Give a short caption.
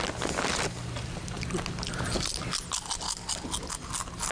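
Loud crunching and chewing of potato chips, with the crinkle of a chip bag as a hand rummages in it; irregular crunches and rustles.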